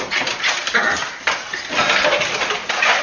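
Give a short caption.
Metal flap of a door mail slot clattering and rattling as mail is pushed through, with paper rustling, in quick irregular clinks.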